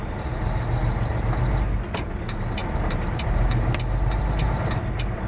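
Semi truck's diesel engine running low and steady, heard from inside the cab as the truck pulls slowly away. From about halfway through, a regular clicking comes in at about three clicks a second.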